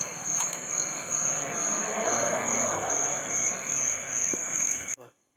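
Night insects trilling: a high, evenly pulsing buzz over a steady hiss, cutting off suddenly a little after four and a half seconds in.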